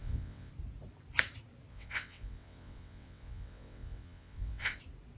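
Scissors cutting the hair of a deep wave human-hair wig: a few quiet, sharp single snips at irregular intervals as the longer side is trimmed level.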